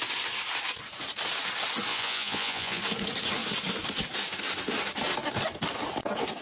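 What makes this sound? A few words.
tissue paper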